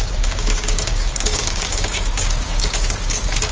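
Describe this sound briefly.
Light rain: scattered raindrops ticking irregularly on the wooden slats of a bench and the tiled paving.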